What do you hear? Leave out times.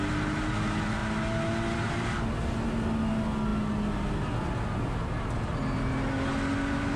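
Nissan GT-R R35's twin-turbo V6 pulling hard at track speed, heard from the passenger seat. The engine note climbs in pitch through each gear, drops suddenly at gear changes and eases off in places, over steady road noise.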